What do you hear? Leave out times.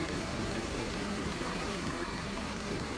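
Scania OmniCity N230UD double-decker bus's five-cylinder diesel engine running steadily, heard from inside the passenger saloon as a constant low engine hum.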